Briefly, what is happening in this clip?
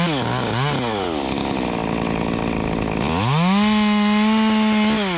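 Small battery-powered top-handle chainsaw revving up in short bursts while pruning pine limbs, its motor whine rising, holding and falling away each time with no idle between. About six bursts.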